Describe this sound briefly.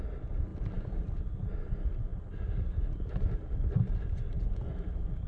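Mountain bike riding a dirt trail, heard from a chest-mounted action camera: wind buffeting the microphone over tyre and trail rumble, with a couple of sharp clicks from the bike.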